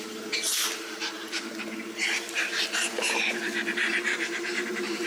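Small Pomeranian-type dog panting quickly with its mouth open while being scratched, a fast run of short breaths. About half a second in there is one short, louder burst of noise.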